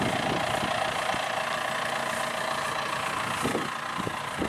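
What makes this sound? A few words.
tractor engine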